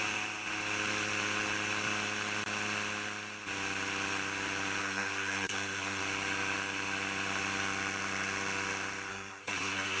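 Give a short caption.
Gyrocopter's Subaru EA-81 flat-four engine driving a Warp Drive propeller through an NSI gearbox, running steadily at high power through the takeoff roll and climb-out.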